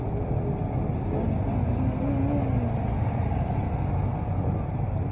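Many motorcycle engines idling and running at low speed in a dense pack of bikes, a steady low rumble with faint rising and falling engine tones in the mix.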